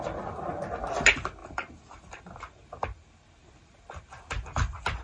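A cat scuffling on a plastic ball-track toy: a rustling scrabble for about two seconds with a sharp plastic click, then scattered clicks and knocks, and a couple of soft thumps about four and a half seconds in.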